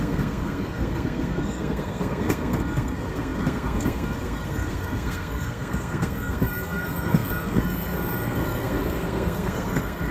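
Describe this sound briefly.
Union Pacific heritage passenger cars rolling past: a steady rumble of wheels on rail with scattered clicks over the rail joints and a thin, steady high whine.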